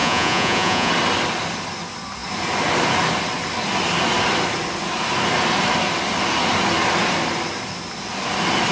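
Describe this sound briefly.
World Dryer XRAM5 sensor-activated hand dryer running loudly, its blower rush dipping and recovering several times, dips that go with what are called finicky sensors.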